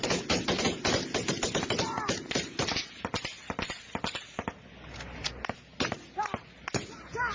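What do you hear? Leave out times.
Heavy small-arms fire: rifles shooting rapid, overlapping shots and bursts.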